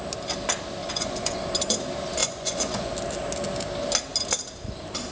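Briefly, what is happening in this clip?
Scattered light metallic clicks and clinks of hands working a steel tape measure around the metal rollers of a roll slitting machine, over a steady machine hum.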